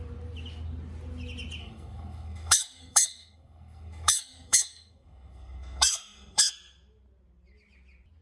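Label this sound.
bullfrog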